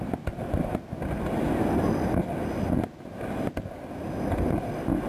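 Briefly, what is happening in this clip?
Aerial fireworks display.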